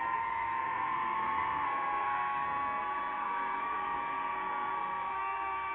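DJI FPV quadcopter's motors and propellers whining steadily in flight: several high tones at slightly different pitches, one splitting into two that drift slowly apart about a second in.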